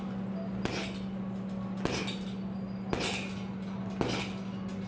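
Boxing gloves striking a heavy punching bag: five jabs, each a sharp thud, about one a second, over a steady low hum.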